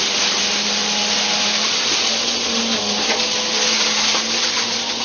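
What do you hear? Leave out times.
Bissell upright bagless vacuum cleaner running steadily as it is pushed over a rug, a constant motor hum and airflow hiss with scattered crackling clicks of gritty debris being sucked up.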